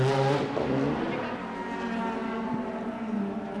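Audi RS 5 DTM race car's V8 engine as the car pulls away from its pit stop, its note then holding a steady pitch down the pit lane.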